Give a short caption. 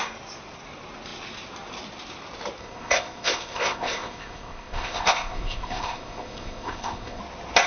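Dishes and utensils clinking and knocking irregularly, as of someone eating from a plate.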